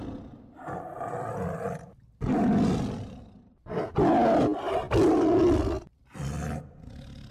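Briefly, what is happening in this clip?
Lions roaring.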